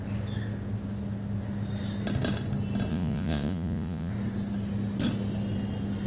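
A steady low hum, with a few sharp clicks, the loudest about five seconds in, and faint high chirps.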